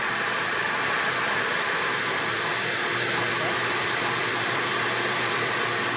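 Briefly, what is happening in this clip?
Shop vac running steadily in blower mode, an even rush of air with a motor hum. Its air is forced through a funnel into a scooter's transmission to push out the last of the gear oil.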